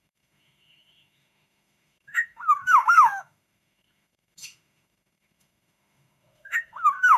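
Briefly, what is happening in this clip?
Caged black-naped oriole (burung podang) singing.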